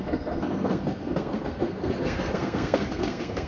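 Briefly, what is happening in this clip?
Passenger train running along the track.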